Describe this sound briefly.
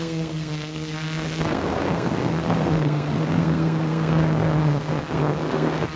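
Multirotor copter's electric motors and propellers humming steadily, the pitch wavering a little as it manoeuvres.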